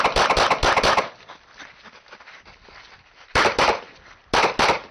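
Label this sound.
handgun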